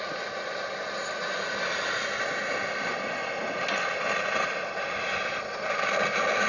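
Butane torch lighter's jet flame hissing steadily as it lights the sawdust in a smoke generator, with a sharp click about four seconds in.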